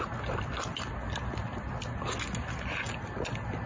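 A person biting and sucking at a half grapefruit: faint wet mouth sounds with a few scattered sharp clicks.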